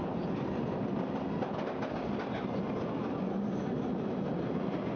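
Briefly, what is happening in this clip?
London Underground Northern line train (1995 Stock) running at speed through a deep-level tube tunnel, heard from inside the carriage: a loud, steady running noise of wheels on rail, with faint clicks over the track.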